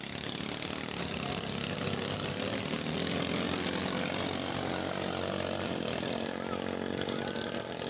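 Small boat engine running steadily at high revs, the level rising a little about three seconds in.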